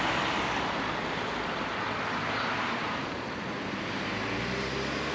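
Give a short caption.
City street traffic.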